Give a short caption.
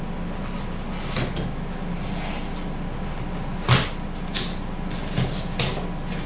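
Tools and foam pieces being picked up, pressed and set down on a wooden workbench: a scatter of short knocks and clicks.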